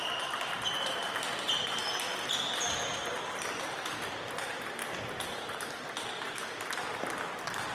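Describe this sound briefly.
Table tennis balls clicking off paddles and tables in irregular rallies, several matches playing at once, over a murmur of voices.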